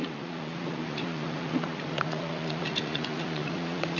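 A few light metal clicks and taps as a nut is started by hand onto a motor-mount bolt, over a steady low mechanical hum.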